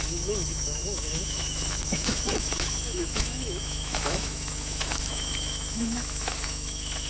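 Rainforest background: a steady high buzz of insects, scattered crackles and rustles of men moving through the leaf litter, and a few brief low voices, over a constant low hum from the old recording.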